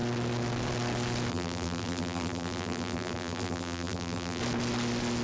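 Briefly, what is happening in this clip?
Airboat's engine and caged propeller running steadily at speed, a loud constant drone with a deep hum.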